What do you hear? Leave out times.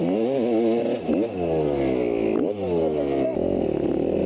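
GasGas 300 EC's single-cylinder two-stroke engine, heard onboard, running hard under throttle.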